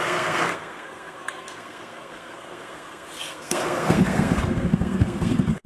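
A hand-held gas torch hisses at the mouth of a gas forge. About three and a half seconds in, the forge's blower-fed gas burner lights and runs with a steady low rumble.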